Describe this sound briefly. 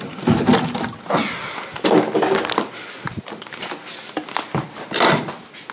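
Irregular knocks, thumps and rustling of a phone being handled and moved about close to the microphone.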